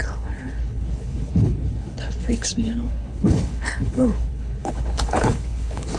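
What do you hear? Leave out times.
Handling noise from a phone held while shopping: a few short knocks and rustles as items are taken off the pegboard, over a steady low hum, with faint murmured speech.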